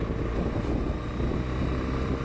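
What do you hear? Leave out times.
BMW R1200 GS flat-twin engine running steadily while the motorcycle is ridden along a road, with wind rushing over the onboard camera's microphone.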